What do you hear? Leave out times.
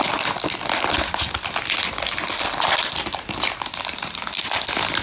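Wrapper of a Donruss Baseball trading-card pack crinkling and tearing as it is ripped open by hand and pulled off the stack of cards.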